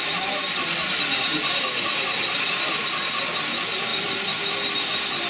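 HO-scale model trains running on the layout track: a steady running noise with a thin, high squeal-like tone held throughout.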